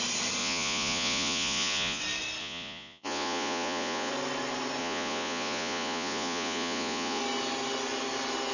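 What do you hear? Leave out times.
Makita MLT100 table saw running and ripping wood, the blade cutting steadily through the stock.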